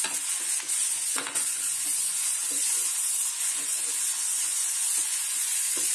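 Potato and eggplant pieces frying in oil in a steel kadai with a steady sizzle, as a steel spoon stirs them, scraping and clinking against the pan now and then.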